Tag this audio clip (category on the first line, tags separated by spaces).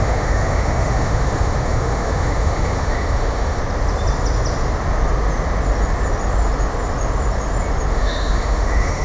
Soundscapes > Nature
phenological-recording raspberry-pi soundscape field-recording nature natural-soundscape alice-holt-forest meadow